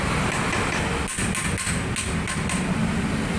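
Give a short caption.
Hammer blows on metal tools at the crankshaft pulley of a Toyota Corolla 1.8 engine as the pulley is worked loose. Each strike rings.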